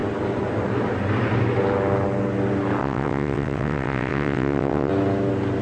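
Piston engine turning a propeller, running at a steady, unchanging pitch, with a rush of air that swells and fades a couple of times.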